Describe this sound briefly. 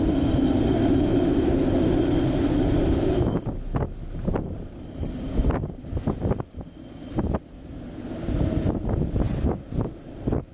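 Typhoon-force wind and driving rain, the wind battering the microphone in gusts.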